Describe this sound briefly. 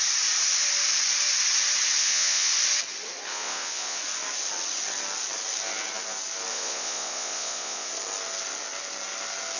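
Ultrasonic cleaning machine running with a loud, steady high-pitched hiss.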